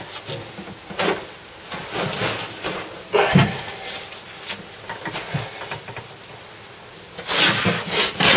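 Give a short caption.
Irregular metal clunks, knocks and scrapes as the piston of a Wolseley WD2 engine is worked up and out of the crankcase, with quiet gaps between.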